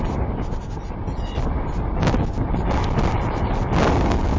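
Strong wind buffeting the microphone of the ground-station recorder: a steady low rumble that swells into louder gusts about two seconds in and again about four seconds in.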